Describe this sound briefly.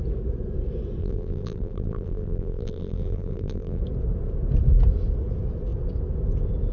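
Steady road and tyre rumble inside a moving Tesla's cabin, with a few heavier low swells from bumps or turns.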